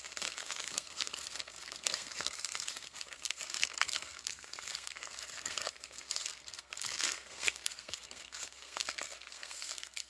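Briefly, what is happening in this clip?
A paper bag being crinkled and crumpled by hand: a continuous dense crackling with many sharper crackles.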